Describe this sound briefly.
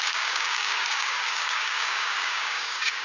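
Steady outdoor hiss with a few sharp cracks and clicks scattered through it.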